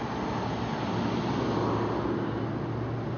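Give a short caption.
Street traffic: a vehicle passes close by.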